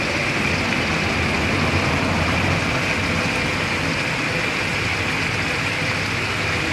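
Onions, ginger, garlic and chili paste frying in oil in a large aluminium wok: a steady sizzle.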